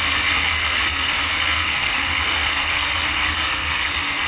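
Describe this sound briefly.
Loud, steady wind rush on the microphone of a motorcycle-mounted camera cruising at highway speed, with the motorcycle's engine and road noise running underneath and no change in speed.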